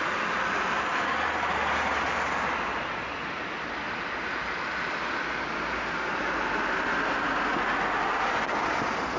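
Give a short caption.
New Year's Eve fireworks: a continuous din of rockets and firecrackers going off, swelling and fading, with scattered sharp cracks.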